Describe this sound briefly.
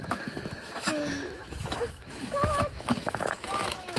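Scattered knocks and clunks of wooden concrete-form boards and bracing being pried off and handled while stripping forms from concrete footings.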